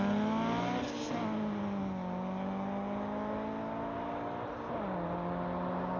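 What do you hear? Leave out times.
Two hatchbacks, a BMW 1 Series M Performance and a Honda Civic, launching from a drag-race start and accelerating hard away.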